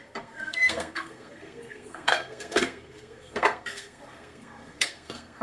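Stainless steel pressure cooker being opened: the metal lid clanks against the pot as it is twisted free and lifted off, then a steel ladle knocks in the pot. About half a dozen sharp metallic clinks, irregularly spaced.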